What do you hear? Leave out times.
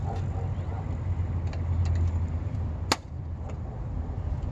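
Small sharp clicks and knocks of metal parts being handled on a carburetor as a part is worked off it by hand.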